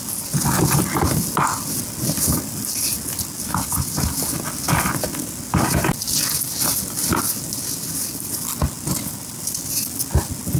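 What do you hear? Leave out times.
Bare hands crushing and crumbling chunks of re-formed gym chalk and its powder: a continuous run of irregular crunches and crackles, with sharper snaps here and there.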